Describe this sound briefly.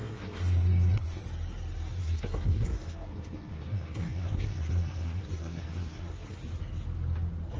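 A sportfishing boat's outboard engines running steadily at low speed.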